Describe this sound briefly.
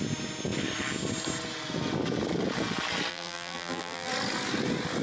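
Alien 600 V2 radio-controlled helicopter descending in autorotation, its main rotor blades whooshing as they windmill, with low buffeting on the microphone throughout.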